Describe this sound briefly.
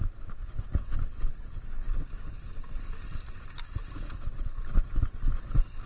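Mountain bike ridden over a rough cross-country trail: a low wind rumble with frequent short knocks and rattles from the bike over bumps, over a steady hiss.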